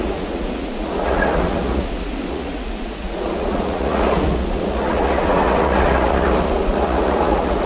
Soundscapes > Nature
Recorded in the ruins of an old haunted windmill on the island of Tinos, Greece.
creepy, sinister